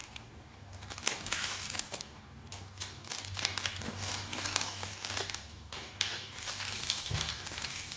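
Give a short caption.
Cellophane shrink-wrap on a deodorant box crinkling and crackling in irregular bursts as it is handled and peeled off.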